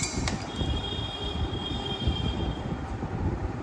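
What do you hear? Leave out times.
Steel socket on a long extension bar clinking against the bolts of a motorcycle cylinder head cover as it is fitted and turned by hand.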